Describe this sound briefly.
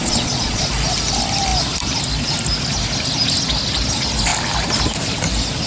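A baitcasting reel whirring briefly as line pays out on a cast, the whirr falling as the spool slows.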